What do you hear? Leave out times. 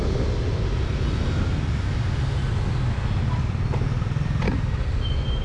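Street traffic heard from a moving vehicle among motorbikes: a steady low rumble of engines and road noise.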